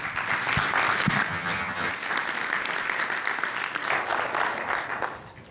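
Audience applauding, dying away after about five seconds, with a single thump on the microphone about a second in.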